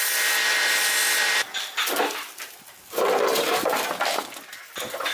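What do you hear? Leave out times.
An electric miter saw cutting through green bamboo stalks one after another, its motor whine sagging as the blade bites and climbing again as each cut finishes. Before that, a wood lathe spins a bamboo section while a hand tool scrapes it, a steady noisy hum, with a few short loud bursts in between.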